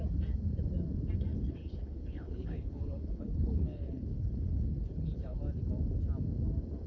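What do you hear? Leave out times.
Car cabin noise while driving slowly: a low rumble of engine and tyres heard from inside the car.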